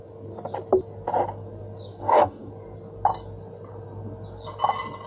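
A metal fork and spoon knocking and scraping against a cut-glass bowl while chopped raw mango is stirred with spices. A few scattered clinks, the loudest about two and a half seconds in, and a ringing clink near the end.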